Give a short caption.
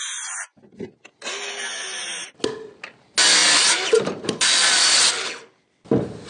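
Power tools working pressure-treated lumber: a power saw cutting and a drill running, in a series of separate bursts that start and stop abruptly, with short quiet gaps between them.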